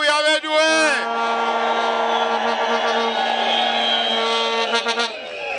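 A horn blown on one steady pitch for about four seconds over the noise of a rally crowd.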